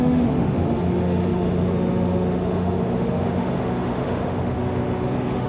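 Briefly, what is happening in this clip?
Cummins ISB6.7 diesel engine of a Solaris Urbino 10 city bus, heard from inside the passenger cabin while the bus drives. The engine note climbs a little as the bus accelerates.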